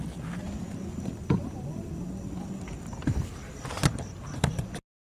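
Outdoor background with a steady high insect drone and a low wavering hum, broken by a few sharp clicks in the second half. The sound cuts off abruptly to dead silence near the end.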